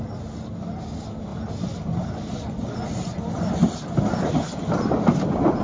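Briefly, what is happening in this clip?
Small tank steam locomotive approaching and passing close by on rails, getting steadily louder.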